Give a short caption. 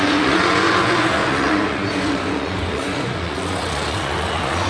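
Monster truck's supercharged big-block V8 revving hard under load as the truck spins a donut balanced on two wheels.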